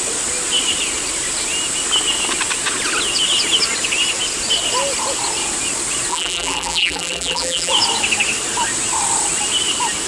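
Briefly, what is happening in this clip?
Wild birds calling.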